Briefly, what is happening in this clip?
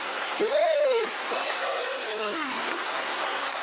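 A small fire of dry leaves and twigs crackling.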